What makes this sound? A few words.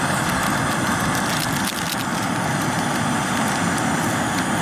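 camp stove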